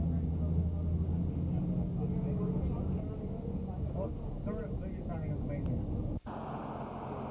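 A vehicle engine droning low and steady under voices talking, then, after a sudden cut about six seconds in, an even rushing noise of a boat's motor and wind on the water.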